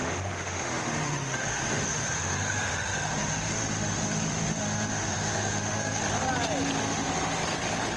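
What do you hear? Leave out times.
Outboard motor running.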